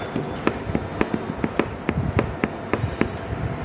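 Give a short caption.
Steady background rumble.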